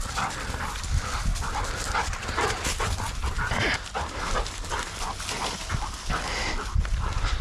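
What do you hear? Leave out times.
Footsteps crunching and swishing through dry, frosty grass and stubble, with a hunting dog rustling through the cover and panting close by.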